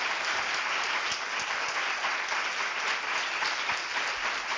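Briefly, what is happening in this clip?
Audience applauding steadily, a dense continuous clapping from many hands, following the close of a lecture.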